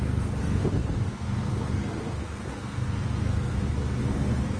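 An engine running steadily: a continuous low hum under a haze of noise that dips briefly twice.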